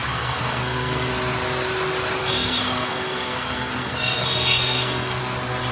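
Steady low mechanical hum, with faint higher tones coming and going over it.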